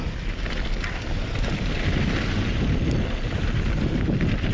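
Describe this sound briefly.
Wind buffeting the action camera's microphone as a mountain bike is ridden at speed down a rocky gravel trail, mixed with the rolling noise of the tyres on the dirt.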